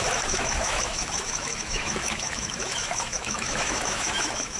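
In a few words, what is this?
lake waves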